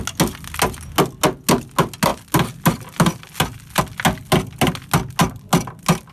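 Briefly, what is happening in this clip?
Hammer striking the rusted sheet-steel rocker panel of a van.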